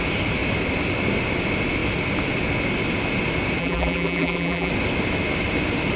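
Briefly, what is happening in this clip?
Steady chorus of crickets chirring in a constant high drone, over a low, even background rumble.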